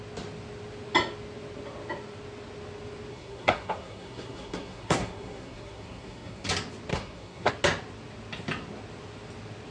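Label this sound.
glass cup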